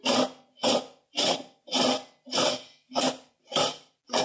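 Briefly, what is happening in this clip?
Manual tire changer's steel center post and sleeve being worked by hand.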